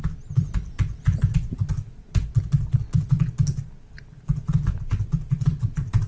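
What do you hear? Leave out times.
Typing on a computer keyboard.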